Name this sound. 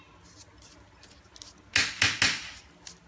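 watch strap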